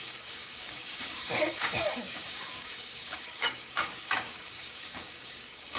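Chopped onion and tomato sizzling in oil in a metal kadai, stirred with a steel ladle that scrapes and knocks against the pan now and then, three times in quick succession about three seconds in.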